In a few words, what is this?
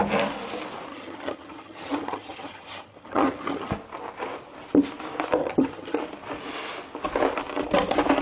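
barrel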